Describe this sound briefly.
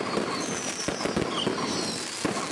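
Fireworks display: a rapid, continuous series of bangs and crackles from bursting aerial shells.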